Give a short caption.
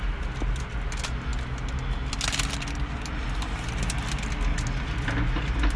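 Steady low rumble of a car running, heard from inside the cabin, with repeated crinkles and crackles of a paper food wrapper being handled.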